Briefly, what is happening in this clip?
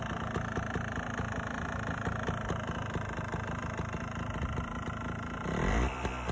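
Scorpa SY250 trials bike's Yamaha TYZ 250 cc two-stroke single-cylinder engine running.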